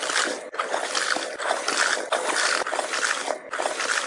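Toilets flushing and refilling: rushing, trickling water heard as a string of short flush clips cut together, with a few sudden brief dropouts between them.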